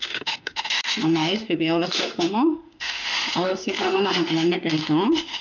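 Ice chunks clinking and scraping against a stainless-steel pot of cream as butter is being made. Over this, a voice holds long pitched notes twice.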